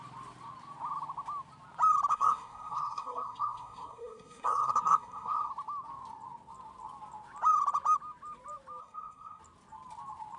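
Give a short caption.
Zebra dove (perkutut) singing.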